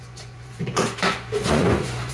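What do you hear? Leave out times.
A tall white shelving unit being handled and pushed.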